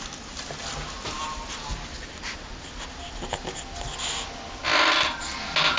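Light scratching and scuffing as a Shih Tzu puppy moves about on a fluffy rug and noses a hand, with louder rustling bursts about four and a half and five and a half seconds in.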